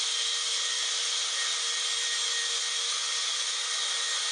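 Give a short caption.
Sawmill band saw blade cutting lengthwise through a teak log, a loud steady sawing noise.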